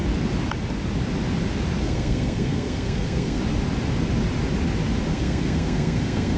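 Steady rush of heavy storm surf breaking on the shore ahead of a hurricane, with strong wind buffeting the microphone.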